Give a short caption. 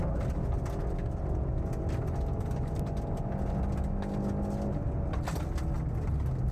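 Opel Corsa A GSI rally car's four-cylinder engine running hard, heard from inside the cabin, with gravel and stones crackling and pinging against the car's underside.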